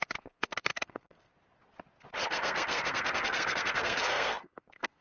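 A quick run of sharp clicks and taps, then a power tool cutting into a block of pine for about two seconds with a fast, even chatter, stopping abruptly.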